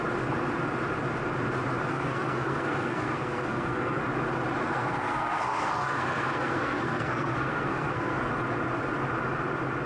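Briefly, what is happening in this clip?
Steady drone of a car travelling at highway speed, road and engine noise heard from inside.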